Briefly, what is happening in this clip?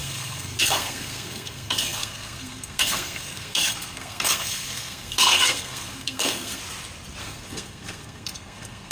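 Stir-frying in a stainless steel wok.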